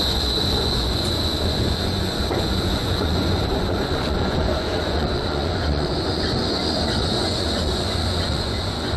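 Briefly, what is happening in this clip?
Bombardier Flexity E2 tram moving slowly under its own power.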